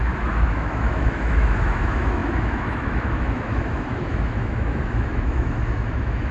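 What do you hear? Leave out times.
Continuous rush of road traffic from a busy main road, steady throughout with a low rumble underneath.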